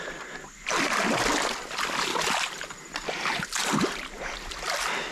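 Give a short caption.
Water splashing and sloshing in a few irregular bursts, with quieter gaps between them.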